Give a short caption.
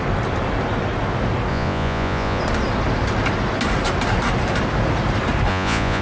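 Kindling fire burning in a small folding metal wood stove: a steady rushing noise with scattered sharp crackles and pops.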